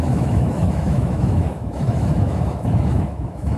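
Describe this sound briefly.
Travel noise from a moving road vehicle: a steady, loud low rumble with wind buffeting the microphone, rising and falling unevenly throughout.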